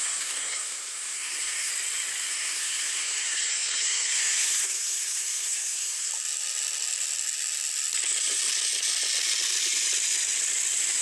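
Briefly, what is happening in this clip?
TrackMaster Gordon motorised toy engine running steadily, its small electric motor whirring while the plastic wheels and a long train of coaches rattle over plastic track.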